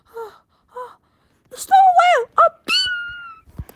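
A child's voice making wordless character cries: short, faint high calls at first, then louder wails from about halfway through, ending in one long high cry that slowly falls.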